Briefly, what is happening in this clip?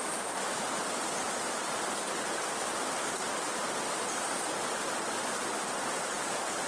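Steady outdoor background noise, an even rush like running water.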